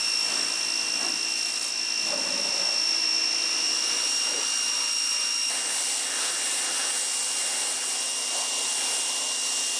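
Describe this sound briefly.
Pressure washer running and spraying: a steady hiss of the water jet.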